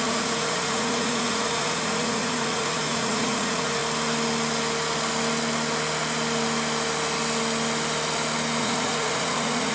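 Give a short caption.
A Finn bark blower's engine and blower run steadily under load, blowing material through the hose into a filter sock.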